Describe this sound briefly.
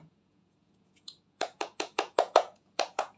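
Makeup brush scraping pressed glitter eyeshadow out of a palette pan: a few faint scratches.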